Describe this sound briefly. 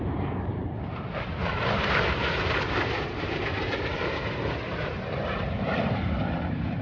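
Blue Angels F/A-18 jets roaring overhead in formation passes.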